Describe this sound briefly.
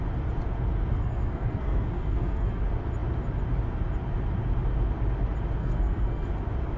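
Steady engine and tyre road noise of a Maruti Suzuki Baleno driving, heard inside the cabin, with a few faint clicks now and then.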